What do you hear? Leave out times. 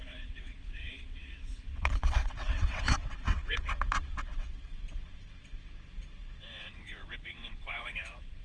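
Tractor engine running steadily under load, heard from inside the cab while it pulls a ripper through the field.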